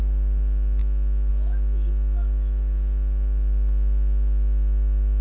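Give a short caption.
Steady electrical mains hum: a deep 50 Hz drone with a ladder of fainter higher tones above it, unchanging throughout.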